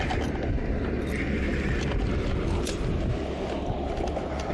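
Steady low wind rumble on the microphone over open water, with a few short clicks and knocks from handling the fishing rod and reel.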